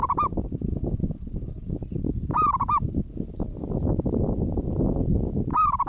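Zebra dove (perkutut) calling: three short, quavering coo phrases, each about half a second long and roughly three seconds apart, over a steady low rumbling noise.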